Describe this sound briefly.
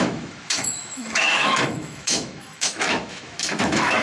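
Hinged flap doors of a painted metal kitchen rack being lifted, slid and shut by hand, giving several sharp metal clacks and scraping sounds.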